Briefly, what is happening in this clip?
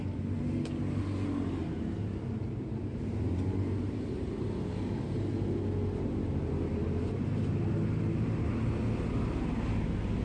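A motor vehicle engine idling steadily.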